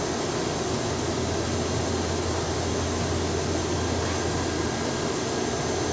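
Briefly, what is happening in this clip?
Steady whirring and hum of laboratory machinery.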